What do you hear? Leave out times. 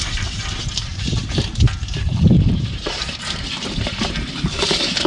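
Wet splashing and dripping with scattered light clicks and knocks as a live fish is handled over a plastic basin of crabs and snails in a wooden boat.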